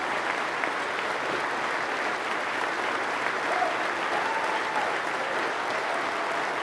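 A large audience applauding steadily, many hands clapping at once.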